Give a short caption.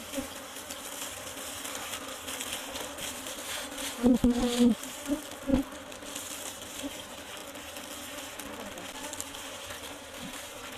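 Honey bees buzzing around an opened log hive as its comb is cut out.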